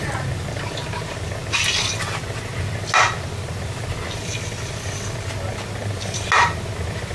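Two sharp knocks about three seconds apart from a worn original BMW Z3 M strut as its shock absorber shaft is worked by hand. The damper is worn out: the shaft does not rebound on its own.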